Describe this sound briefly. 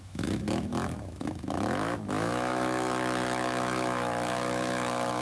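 Can-Am Outlander 650 ATV's V-twin engine revving under load as it ploughs through mud and deep water.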